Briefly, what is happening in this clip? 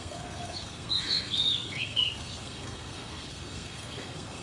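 Oriental magpie-robin singing.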